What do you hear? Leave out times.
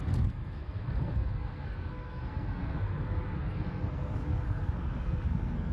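Car cabin noise at highway speed: a steady low rumble of tyres on the road and the engine, heard from inside the car.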